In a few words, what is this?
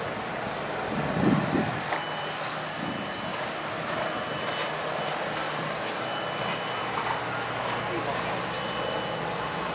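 ambience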